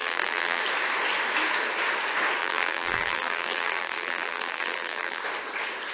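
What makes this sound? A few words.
audience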